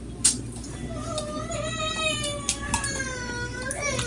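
A long, drawn-out, high-pitched cry that wavers slowly in pitch, starting about a second in and still going at the end, with a sharp click just before it.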